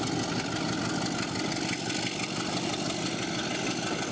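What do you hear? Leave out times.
Diesel locomotive engine running steadily.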